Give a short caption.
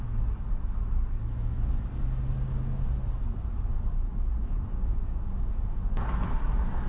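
Engine and road noise inside a moving car.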